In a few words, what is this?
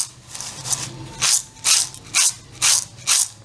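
pan tossing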